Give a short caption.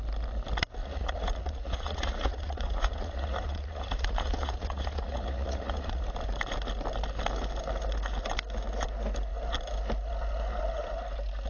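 Mountain bike riding down a dirt singletrack: wind buffeting the camera microphone as a steady low rumble, over tyre noise on the trail and frequent clicks and knocks from the bike rattling over roots and stones.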